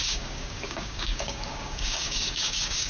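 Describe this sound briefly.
Damp sponge rubbed across watercolour paper in a run of short, hissy strokes, wetting the paper ahead of a wet-in-wet wash.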